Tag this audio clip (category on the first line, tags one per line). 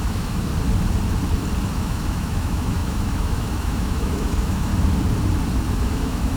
Soundscapes > Nature
nature
phenological-recording
raspberry-pi